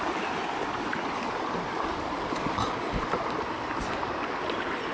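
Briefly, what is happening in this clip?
Paddle strokes splashing in river water at an uneven pace, with water trickling and gurgling between them and a few sharp knocks.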